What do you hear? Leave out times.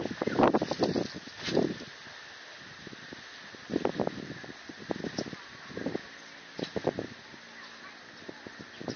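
People talking in short stretches.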